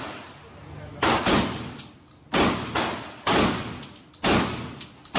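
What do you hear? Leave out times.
Handgun fired repeatedly in an indoor shooting range.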